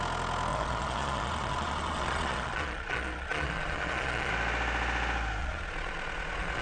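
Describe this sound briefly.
Tractor engine running steadily, rising and falling in pitch now and then.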